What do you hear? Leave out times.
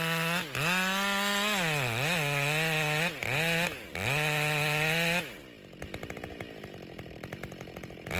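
Two-stroke chainsaw cutting into the base of a standing tree.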